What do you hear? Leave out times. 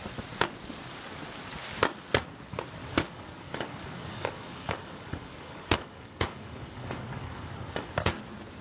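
Fireworks display.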